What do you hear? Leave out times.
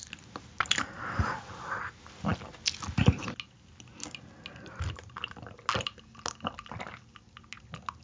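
Close-miked chewing and wet mouth sounds of someone eating yellowtail, with scattered sharp clicks and smacks.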